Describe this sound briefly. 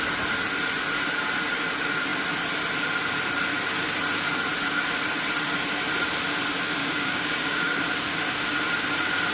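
2-6-0 steam locomotive No 9351 drifting slowly into a station with a steady hiss of steam, growing gradually louder as it approaches.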